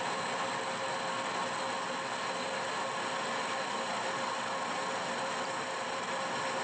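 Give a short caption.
Monarch engine lathe running under a heavy roughing cut on a steel bar, the gear drive's steady hum mixed with the hiss of the tool peeling off chips.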